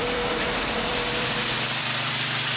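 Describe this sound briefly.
Diesel engines of a truck-mounted concrete pump and a concrete mixer truck running steadily during a concrete pour.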